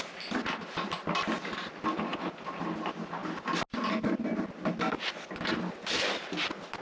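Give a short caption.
Knocks and clicks of hands fitting a toilet.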